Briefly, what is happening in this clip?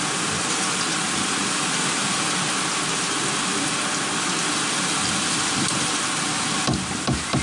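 Heavy rain pouring down steadily, a constant hiss. A few knocks and clatters sound over it.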